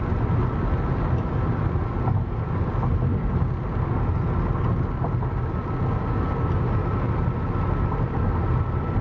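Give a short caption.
Car cabin road noise at highway speed: a steady rumble of tyres and wind.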